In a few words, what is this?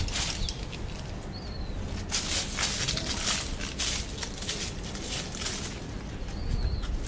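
leaves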